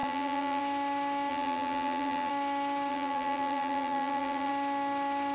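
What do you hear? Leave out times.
Electric motor and propeller of a Nitroplanes Easy Hawk RC plane, heard through its onboard audio transmitter: a steady whine.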